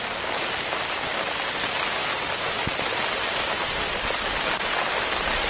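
Steady rain falling: an even hiss with a few louder drop ticks scattered through it.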